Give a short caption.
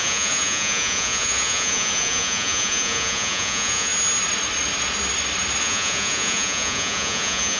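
High-speed air-turbine dental handpiece whining as its bur cuts down a plastic practice tooth.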